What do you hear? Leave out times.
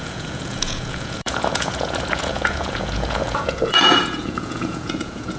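Red-sugar syrup with red dates and ginger simmering in a clay pot, stirred with a wooden spoon, with light scraping clicks.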